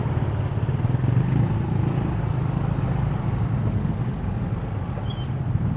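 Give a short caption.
Motor scooter engine running with road noise while riding.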